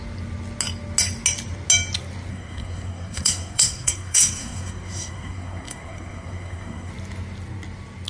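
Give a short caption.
Steel spoon clinking and scraping against a ceramic plate while scooping up jhal chanachur.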